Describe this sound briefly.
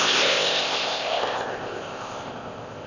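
Urethane longboard wheels sliding on asphalt.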